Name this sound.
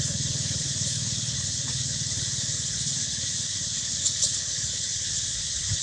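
engine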